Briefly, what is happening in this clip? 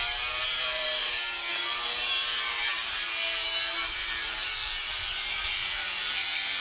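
Angle grinder with a cutting disc cutting through aluminium.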